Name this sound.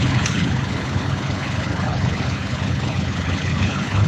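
vehicle engine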